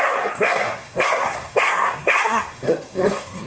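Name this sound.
dog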